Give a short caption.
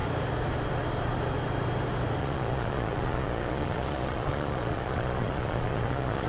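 Steady running noise inside a Korail commuter electric train car: an even rumble with a low hum underneath.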